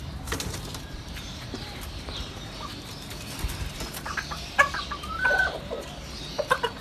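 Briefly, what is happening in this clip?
Pigeons stirring and flapping their wings inside a wire-mesh loft, over low rumbling handling noise.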